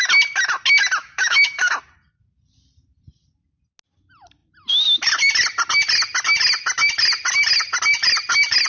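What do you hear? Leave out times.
Grey francolin calling.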